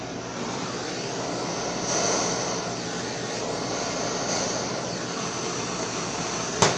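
Steady hiss of kitchen machinery, like an oven or ventilation fan, swelling slightly twice in the middle. A single sharp knock comes near the end.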